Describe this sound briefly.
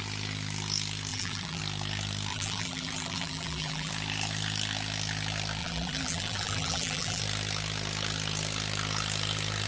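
Farmtrac 60 tractor's diesel engine working under load as it drags a harrow through loose soil, a steady drone that grows gradually louder.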